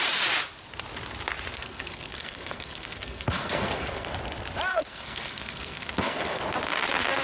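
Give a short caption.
Firework rockets launching.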